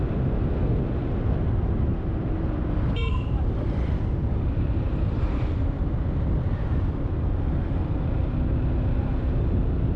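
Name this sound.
traffic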